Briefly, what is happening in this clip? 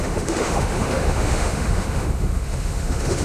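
Wind buffeting the microphone with a steady low rumble, over the wash of choppy sea waves against a rocky jetty.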